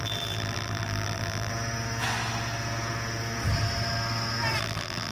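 Hydraulic power unit of a metal-shavings compactor running, a steady hum with a low thump about three and a half seconds in, after which the low hum wavers.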